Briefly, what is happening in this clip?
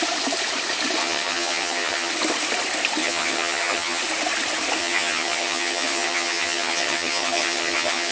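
A small stream trickling steadily over rocks.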